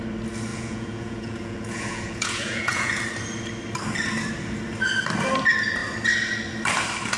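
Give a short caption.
Badminton rackets striking a shuttlecock during a doubles rally: a string of sharp, irregularly spaced hits over a steady hum.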